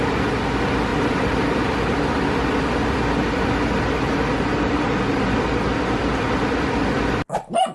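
A steady background hum and hiss that cuts off sharply about seven and a half seconds in. A few short dog barks follow, along with a ringing chime.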